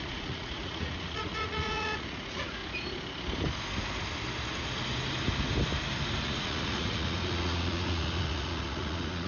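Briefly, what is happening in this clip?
2009 International Vactor vacuum truck running steadily at idle.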